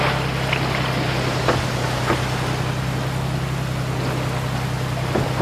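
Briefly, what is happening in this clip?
Steady low drone of a large ship's engine under a continuous wash of sea water.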